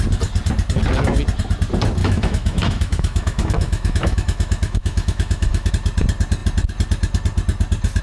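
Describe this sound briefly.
Honda Rancher 350's single-cylinder four-stroke engine idling with a steady, even thump through its stock exhaust, shortly after a cold start.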